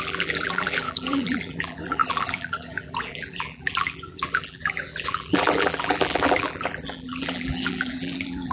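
Water dripping and trickling off a bamboo-framed push net lifted out of shallow water and laden with wet twigs, with a louder slosh about five and a half seconds in.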